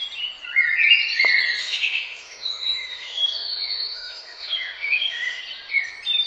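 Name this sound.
birds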